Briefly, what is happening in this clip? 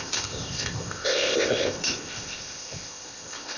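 Cutlery and dishes clinking.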